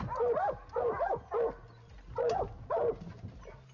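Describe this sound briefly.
Hunting hounds in a rig's dog box barking and yelping, short rising-and-falling yelps coming in quick clusters with brief pauses between.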